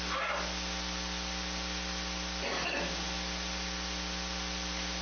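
Steady electrical mains hum with a faint hiss, with two brief faint sounds rising above it, about half a second in and about three seconds in.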